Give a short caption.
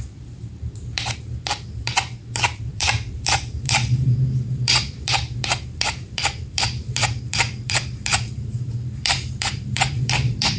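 Knife chopping fruit or vegetables on a cutting board.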